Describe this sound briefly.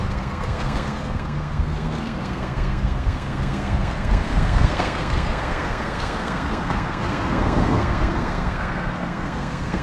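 Outdoor ambience dominated by wind rumbling on the microphone, with the low steady hum of a distant engine that fades in and out.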